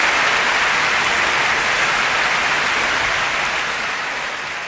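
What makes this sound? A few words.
noise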